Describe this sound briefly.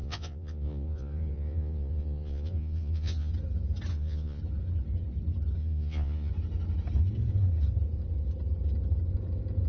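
Drag-raced Lincoln Town Car engine heard from inside the cabin: idling with a few sharp clicks.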